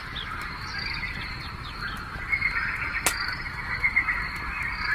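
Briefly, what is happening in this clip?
Night chorus of insects chirping in a steady pulse over a trilling frog chorus, with a few sharp pops from a crackling wood campfire.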